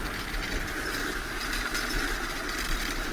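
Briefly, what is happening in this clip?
Wind buffeting the microphone on a land yacht speeding over firm beach sand: a steady, loud rushing noise with a deep rumble underneath, mixed with the running noise of the cart's wheels on the sand.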